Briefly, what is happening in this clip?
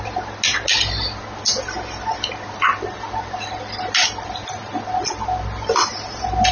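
Close-up eating sounds: chewing a mouthful and tearing a piece of toasted garlic bread, heard as scattered small clicks and crackles. A faint steady hum runs underneath.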